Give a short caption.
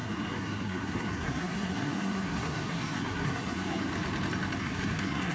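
Kubota RT120 walk-behind power tiller's single-cylinder diesel engine running steadily with an even, low hum as it pulls a loaded trailer at walking pace.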